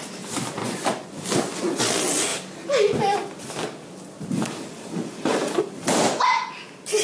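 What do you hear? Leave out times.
Latex balloons being bumped and squashed on a carpeted floor as a child sits on them to burst them, a run of short knocks and rustles.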